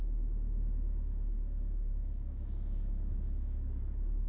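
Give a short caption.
Steady low road and engine rumble of a VW T6.1 camper van driving on a country lane.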